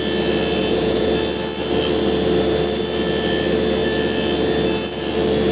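Table saw running with a dado blade while a wooden blank is rotated by hand against it, the blade shaving it round. A steady motor hum with the noise of the cut, easing off briefly twice.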